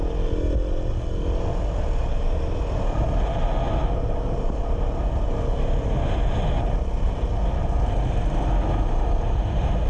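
Dirt bike engine running steadily while riding, with heavy wind rumble on the microphone.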